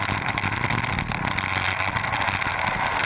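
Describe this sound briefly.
Twin Mercury OptiMax two-stroke outboard motors running at racing speed on an offshore powerboat, heard close up from the deck. A loud, steady drone that holds one pitch throughout.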